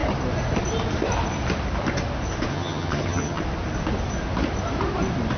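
Irregular sharp clicks and knocks over steady background noise, with faint voices.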